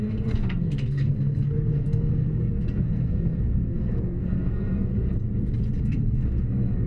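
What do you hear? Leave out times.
Ford Puma rally car's engine driven hard, heard from inside the cabin. Its pitch climbs and drops again and again with the throttle and gear changes. Scattered short clicks and knocks come through the car body.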